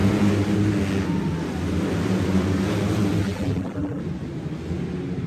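Outlaw kart engines running on an indoor dirt track in a steady drone, easing off somewhat about four seconds in.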